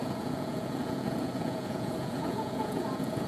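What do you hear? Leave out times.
Lampworking burner flame burning steadily, a low, even rushing noise with no breaks.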